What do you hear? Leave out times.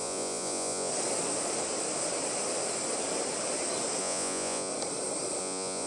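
A steady, high-pitched chorus of singing insects over a faint outdoor hiss.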